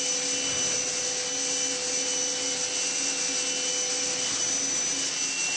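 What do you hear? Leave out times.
Okuma MB-5000HII horizontal machining center running a tool against a metal block: a loud, steady spindle whine and hiss.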